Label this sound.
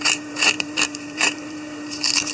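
brush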